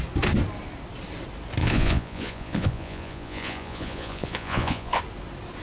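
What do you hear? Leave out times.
Scattered knocks and thumps of handling on a wooden speaker cabinet.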